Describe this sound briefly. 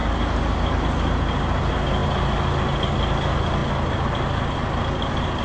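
DAF XF 95.430's 12.6-litre straight-six diesel engine idling steadily, with a thin steady high whine above the rumble.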